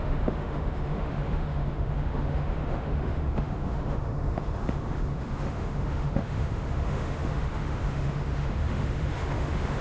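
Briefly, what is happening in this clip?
Ferry's engine running steadily with a low drone, over the rush of water along the hull and wind buffeting the microphone.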